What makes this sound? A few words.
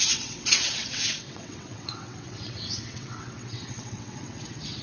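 plastic bag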